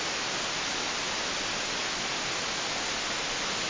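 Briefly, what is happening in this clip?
Steady, even hiss of an MC33178 op amp's own noise, amplified by a gain-of-101 test circuit, which reads about −78 dB on the noise test set.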